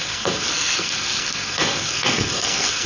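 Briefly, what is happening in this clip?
Wooden spatula stirring chopped onion and capsicum in a nonstick frying pan, knocking and scraping against the pan at irregular intervals over a faint sizzle of frying sauce.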